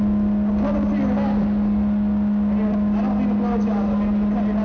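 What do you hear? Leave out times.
Loud, distorted live pop-punk concert sound heard from within the crowd. A steady low drone runs underneath, with wavering voices over it.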